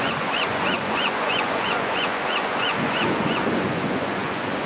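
Ocean surf breaking on rocks, with wind buffeting the microphone. Over it, a run of about a dozen short high chirps, about three a second, stops a little past halfway.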